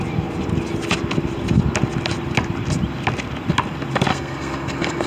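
A basketball bouncing on an asphalt court as it is dribbled, mixed with players' footsteps and sneaker scuffs as they run. These make irregular sharp thuds and slaps, several a second at times.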